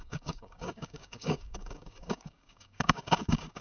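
Irregular knocks and taps from work on a wooden shed under construction, with a quick cluster of louder, sharper knocks about three seconds in.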